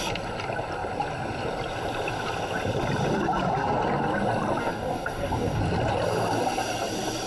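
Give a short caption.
Scuba diver breathing through a regulator underwater.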